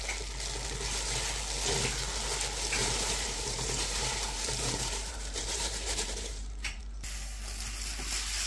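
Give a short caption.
Slit green chillies being stirred and tossed with dry ground spices and salt in a dry pan: a steady rustling, with two short pauses.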